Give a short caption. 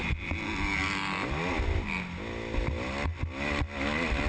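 Motocross dirt bike engine revving up and down over and over as it is ridden around a dirt track, its pitch climbing and dropping with each stretch of throttle, with wind rumble on the microphone and knocks from the bumps.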